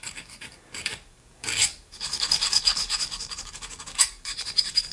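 Small needle file rasping against a small model truck part, with quick, short back-and-forth strokes. The strokes are scattered at first and run densely from about two seconds in.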